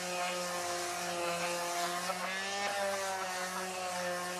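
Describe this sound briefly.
Power sander running steadily against the rusty steel face of a Bush Hog slip-clutch plate, taking the rust off.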